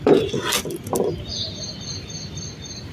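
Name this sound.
dough slapping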